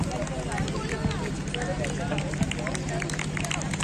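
Indistinct chatter of several people talking at once, over a steady low hum, with scattered sharp clicks throughout.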